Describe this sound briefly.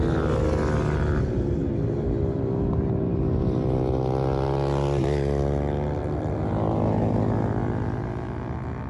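Several sport motorcycles racing through a corner and passing close by, their engine notes rising under acceleration and dropping as each goes past.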